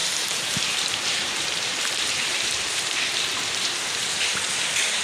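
Heavy rain falling on a flat concrete rooftop, a steady even hiss.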